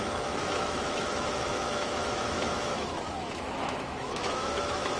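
Coach running at highway speed, heard inside the cabin: steady engine and road noise with a steady whine. About three seconds in, the whine falls away and the noise eases, then the whine rises back up a second later.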